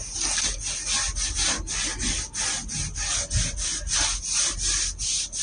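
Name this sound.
cloth rubbing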